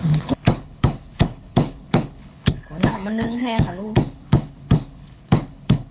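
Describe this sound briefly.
Stone pestle pounding Thai curry paste of lemongrass, galangal, shallots and dried chillies in a heavy stone mortar.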